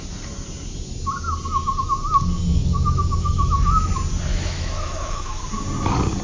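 Jungle film soundtrack: a warbling animal call in quick repeated trills over a low rumble, with a short swell of noise about five and a half seconds in.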